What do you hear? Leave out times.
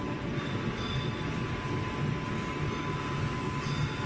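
Corrugated carton-making machines running, including a flexo printer-slotter feeding cardboard sheets: a loud, steady mechanical din with a strong low hum.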